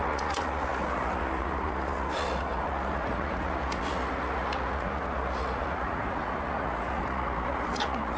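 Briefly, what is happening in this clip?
Steady rushing background noise, with scattered light clicks and scrapes from a climber's hands and gear moving on an artificial climbing wall.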